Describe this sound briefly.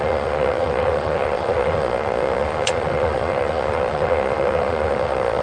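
Steady road and engine noise of a car driving at highway speed, heard from inside the cabin, with a constant low drone.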